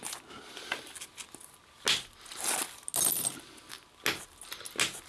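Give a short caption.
Flint knapping.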